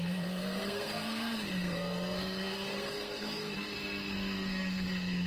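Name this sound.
motorcycle engine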